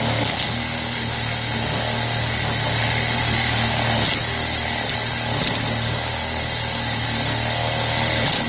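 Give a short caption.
Aldi Ferrex 20V cordless impact driver boring a 32 mm paddle bit into wood, running continuously under load.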